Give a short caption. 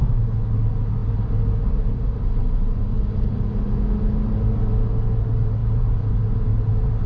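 Car driving, heard from inside the cabin: a steady low engine hum over road and tyre rumble.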